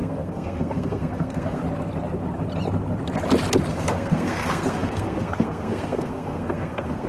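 Wind buffeting the microphone over a steady low hum, with a few scattered knocks.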